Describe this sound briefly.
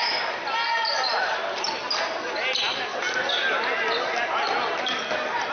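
A basketball bouncing on a hardwood gym floor during play, with many short sharp strikes, over spectators' voices echoing in a large gym.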